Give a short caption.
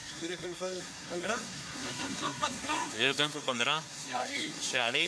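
Men's voices talking over a motor vehicle engine running steadily at idle.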